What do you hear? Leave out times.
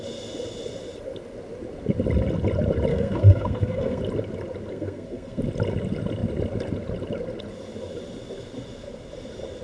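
Scuba breathing heard underwater: a hiss of inhalation through the demand regulator alternating with louder rumbling bursts of exhaled bubbles, about four breaths over the stretch.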